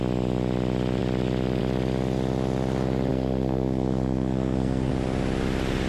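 Boeing Stearman biplane's radial engine running steadily at constant power in flight, heard close up from the wing with the rush of the slipstream over it.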